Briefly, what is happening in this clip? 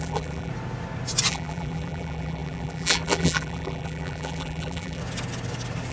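Chopsticks and a frying pan knocking against a plate as spaghetti is served, a few sharp clicks and knocks.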